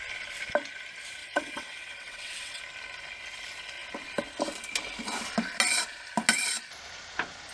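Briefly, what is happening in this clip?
Merguez sausages sizzling in a pan.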